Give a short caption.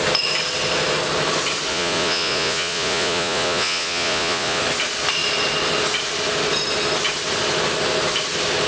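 Plastic bag making machine running: a steady, loud clatter of rapid, even knocks over a constant mechanical drone.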